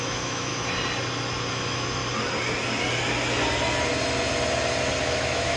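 CNC lathe running a test program: a steady machine hum with faint rising whines as the turret slide moves, and a higher steady tone coming in about three and a half seconds in.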